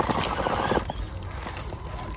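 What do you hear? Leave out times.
Small electric RC rock crawler's motor and gearbox whining as it creeps over rocks under load.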